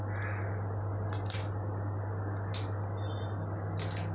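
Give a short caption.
Low, steady background hum with a few faint clicks as oyster mushroom clusters are pulled apart by hand.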